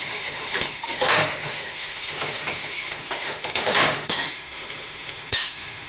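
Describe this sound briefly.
Steel ladle stirring freshly added coriander powder into onions frying in oil in a small stainless-steel pot, scraping and clinking against the metal over a steady sizzle.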